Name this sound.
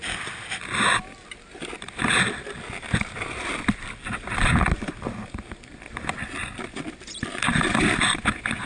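snowboard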